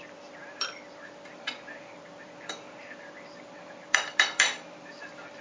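Metal cutlery clinking against a china plate and a glass serving bowl. There are three light clinks about a second apart, then a quick run of three louder clinks about three and a half seconds in.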